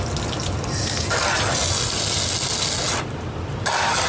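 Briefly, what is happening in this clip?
Water from a garden hose spray nozzle hitting a pickup truck's body and splashing down its side.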